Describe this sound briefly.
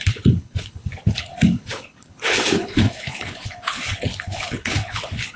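Close-up eating sounds: irregular wet mouth clicks and chewing, with fingers mixing rice on a banana leaf.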